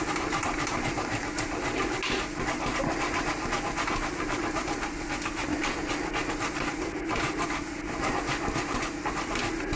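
Hard Italian cheese being grated on a metal box grater: quiet, repeated rasping strokes over a low steady hum, with a couple of sharper knocks near the end.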